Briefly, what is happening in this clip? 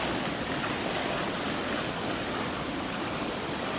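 Fast-flowing, swollen stream rushing steadily, with bouts of louder splashing from legs wading through the water.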